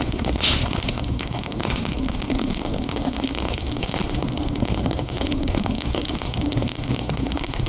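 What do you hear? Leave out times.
Wood fire crackling in a fireplace: irregular sharp pops and snaps over a soft steady hiss.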